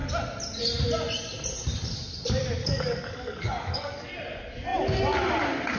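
A basketball bouncing on a hardwood gym floor in a run of dribbles, echoing in the large hall, with players' voices calling out on court.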